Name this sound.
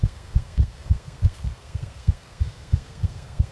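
footsteps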